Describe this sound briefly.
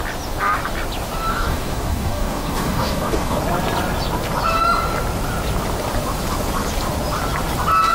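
Farmyard fowl calling on and off in short, repeated calls, with a few longer held calls, over quiet outdoor background.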